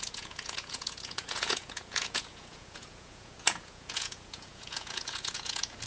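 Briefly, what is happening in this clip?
Thin clear plastic bag crinkling and crackling in irregular bursts as a hand opens it and takes out a small clear plastic miniature base and its parts.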